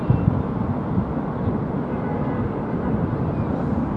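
Freight train hauled by an electric locomotive rolling across a railway bridge: a steady, even rumble, with wind buffeting the microphone in uneven low gusts.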